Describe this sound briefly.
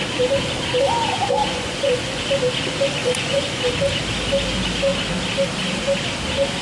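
Outdoor animal ambience.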